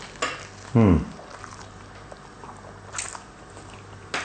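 A man biting into a pita bread stuffed with lamb kebab and salad and chewing it, with a short appreciative "mmm" falling in pitch about a second in and a few sharp mouth clicks and crunches later.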